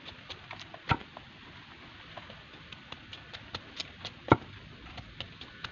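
Bolo knife blade cutting and shaving the sheath off a bamboo shoot: a run of small, quick clicks from the blade, with two louder chops, one about a second in and one past the middle.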